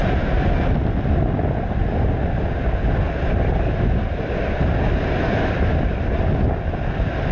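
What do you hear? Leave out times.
Airflow from a paraglider in flight buffeting the camera microphone: loud, steady wind noise, deepest in the low end.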